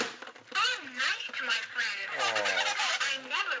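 A 1994 Mattel Safe 'N Sound See 'N Say talking toy: a short rasp as its side lever is pulled, then the toy's recorded voice message plays back garbled, its pitch swooping up and down, a sign that the toy's playback mechanism is off.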